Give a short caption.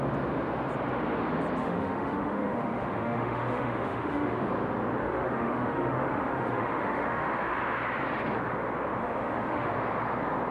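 Steady city street noise: a continuous rumble of traffic.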